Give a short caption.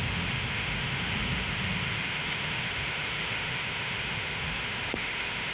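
Steady rain hiss.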